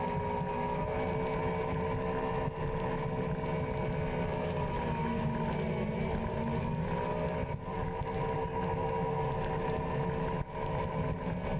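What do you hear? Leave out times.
Yamaha WaveRunner jet ski engine running hard at speed, with water spray rushing off the hull.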